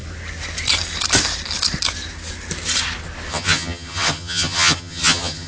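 Irregular sharp clinks, knocks and scrapes of digging through dirt full of old glass, a dozen or so strikes, over a steady low hum.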